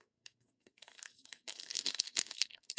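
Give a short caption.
Silver foil wrapper of a baseball card pack being torn open by hand.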